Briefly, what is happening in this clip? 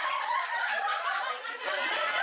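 A group of adults laughing loudly together, many voices overlapping in bursts.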